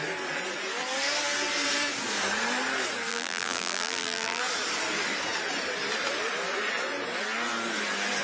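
Snowmobile engine revving, its pitch rising and falling again and again over a steady rushing noise.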